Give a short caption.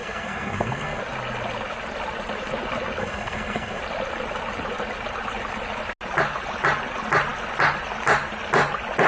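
Wood being struck hard and repeatedly with a tool, each blow sharp and ringing.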